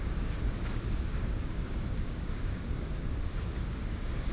旭海漁港, Mudan Township - In the fishing port
In the fishing port, Sound of the waves